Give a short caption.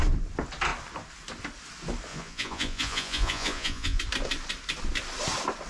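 Close handling noise: clothing rubbing against the camera.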